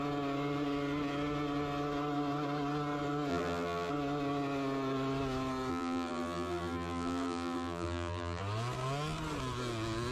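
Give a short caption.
A Balkan 50 race bike's small two-stroke engine, heard from on board while riding a dirt track.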